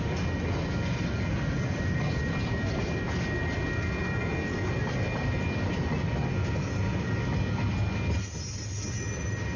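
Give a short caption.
Freight train of container wagons passing close by, wheels rumbling and clattering over the rails.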